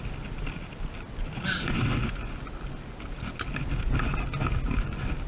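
Wind on the microphone with scattered sharp knocks and rattles against a plastic kayak hull as a landed largemouth bass is handled beside it.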